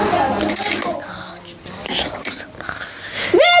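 A boy's quiet mumbling and whispering, with a few short hissy crackles about two seconds in; he starts speaking clearly just before the end.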